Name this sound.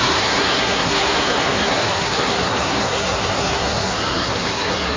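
creek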